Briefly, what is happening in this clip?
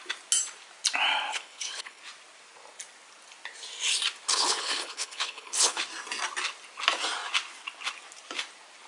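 Wooden spoon and chopsticks clacking and scraping against a wooden bowl and dishes while someone eats: many short, irregular clicks and scrapes.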